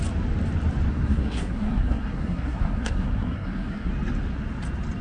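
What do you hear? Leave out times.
Road traffic on a city street, a vehicle passing close by.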